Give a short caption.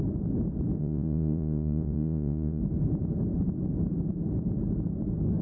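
A Boeing 737-800's CFM56-7B jet engines and the rush of air past the fuselage, heard inside the cabin in the climb after takeoff: a loud, steady, deep drone.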